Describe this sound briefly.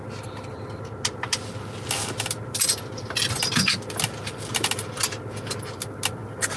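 Car cabin with the engine idling, a steady low hum, broken by scattered clicks, taps and rattles of things being handled.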